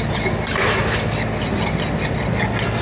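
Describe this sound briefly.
Flat hand file rasped in rapid repeated strokes across the machined steel face of a Caterpillar 3516 connecting rod's big end. It is dressing off nicks and burrs so the face sits true on the boring machine.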